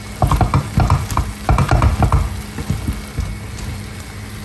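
A quick run of sharp clicks and knocks from cookware at a pot of boiled meat on the hob, over a faint steady hum; the clicks die away about two and a half seconds in.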